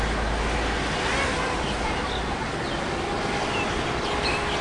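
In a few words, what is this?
jet engine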